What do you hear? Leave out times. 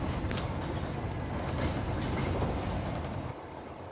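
Ride noise inside the upper deck of a Scania N94UD double-decker bus at speed: the steady drone of its diesel engine with road noise and a few knocks from the body.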